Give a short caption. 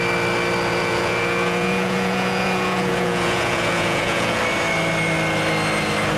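Porsche 997 GT3 Cup's flat-six racing engine heard from inside the cabin.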